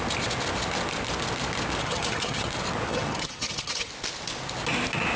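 Wrapping paper crackling and tearing as a hand peels it off a flat gift box, a dense run of small crackles that eases off after about three and a half seconds, with a few louder rustles near the end.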